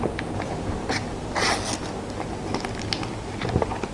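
Paper wrapper of a sealed football-sticker packet crinkling and rustling faintly as it is picked up and handled, with small clicks and one louder crinkle about one and a half seconds in.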